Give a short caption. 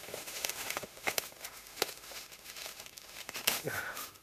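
Plastic shrink-wrap being torn and peeled off a Blu-ray SteelBook case.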